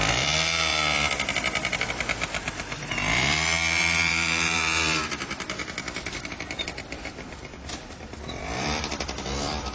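A motor vehicle engine revving up and falling back twice, loudest about half a second in and again around three and a half to four and a half seconds in, with a weaker rev near the end; between the revs its firing is heard as a fast, even pulsing.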